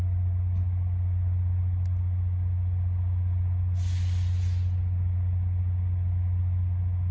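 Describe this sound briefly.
Diesel locomotive idling at a standstill: a steady low drone that holds the same level throughout.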